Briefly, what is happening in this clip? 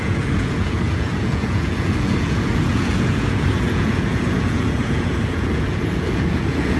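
Passenger train coaches rolling past on the rails as the train pulls out: a steady rumble of wheels on track.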